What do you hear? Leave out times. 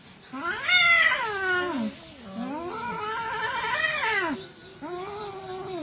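Two domestic cats yowling at each other in a fight standoff: a series of long, wavering caterwauls, one after another, each rising and falling in pitch.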